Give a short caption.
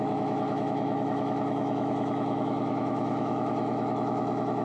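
Small fishing boat's engine idling, loud and steady.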